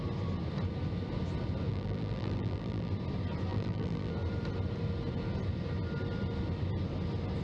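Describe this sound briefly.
Steady cabin noise of a jet airliner on its landing approach, heard from inside the cabin: a constant low rumble of engines and airflow with a steady hum over it.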